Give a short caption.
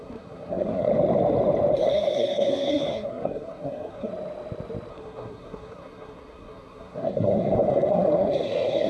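Scuba diver's regulator breathing.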